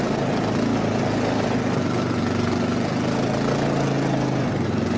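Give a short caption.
ATV engine running steadily while the machine is ridden.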